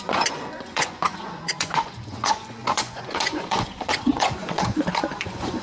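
A dancing horse's hooves stamping in quick, uneven beats, about three a second, stopping shortly before the end.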